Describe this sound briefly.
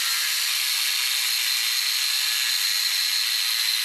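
Angle grinder with an abrasive disc cutting into the steel of an old rusty axe head: a steady high whine over a harsh grinding hiss.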